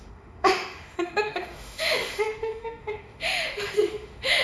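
A person laughing and chuckling in short broken bursts of voice.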